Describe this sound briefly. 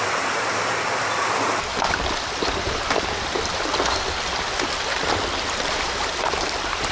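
Shallow stream running over rocks as a steady rushing of water.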